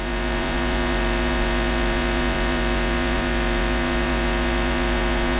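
Steady droning hum made of many held tones, fading in over the first half second and then unchanging.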